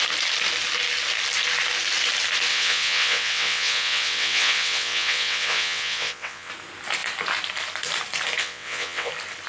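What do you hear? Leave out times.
Diced bacon sizzling in fat in a frying pan while a wooden spatula stirs it, scraping and tapping against the pan.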